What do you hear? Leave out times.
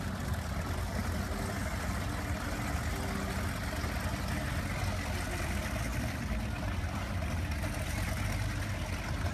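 Boat engines idling: a steady low rumble that holds level throughout, with faint voices in the background.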